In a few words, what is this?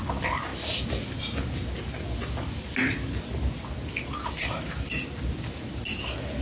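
fork on plate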